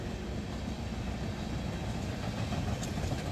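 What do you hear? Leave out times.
A train rolling past on steel rails, a steady rumble of wheels and cars that swells and eases several times.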